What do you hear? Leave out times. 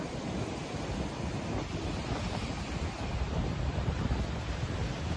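Cyclone-force wind buffeting the microphone over the steady rush of heavy surf breaking on a rocky shore.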